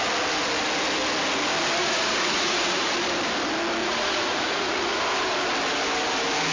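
A pack of dirt-track stock cars racing, several engines running together, loud and steady, their pitches shifting as they go round.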